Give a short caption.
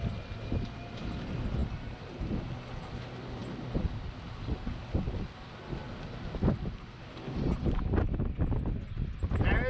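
Golf cart driving along a paved road, with wind buffeting the microphone over the cart's running noise and irregular knocks and rattles.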